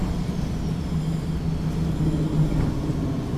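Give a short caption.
MAN NG 313 articulated bus's diesel engine working hard, its pitch shifting.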